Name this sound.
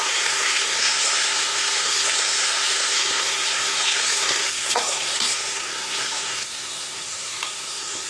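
deep frying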